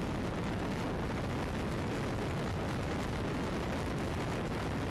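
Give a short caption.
Wind buffeting the microphone of a camera mounted on a moving motorcycle, a loud steady rumble of wind and road noise with no clear engine note.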